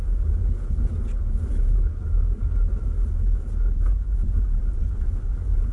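Car driving, heard from inside the cabin: a steady deep rumble of engine and tyres on the road, with a few faint ticks.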